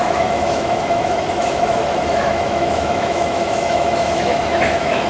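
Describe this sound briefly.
SMRT C151 Kawasaki electric train heard from inside the car while running: steady rumble of wheels on rail with a constant-pitch humming tone, typical of its Mitsubishi GTO chopper propulsion, and a few short clicks from the wheels over the track.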